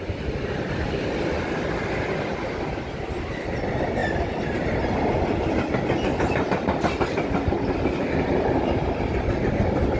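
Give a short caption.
Freight train passing at speed: a long rake of wagons rumbling and clattering along the rails, its wheels clicking over the rail joints.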